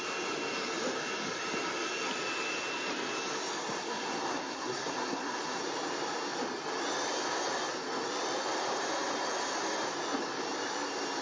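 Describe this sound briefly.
Electric countertop blender running steadily, pureeing chickpeas with tahini, oil and a little water into hummus, its motor whine wavering slightly as the load shifts.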